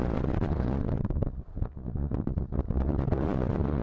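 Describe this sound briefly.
Airflow buffeting the microphone of a camera on a tandem paraglider in flight: a loud, steady rush of wind with a few brief dips.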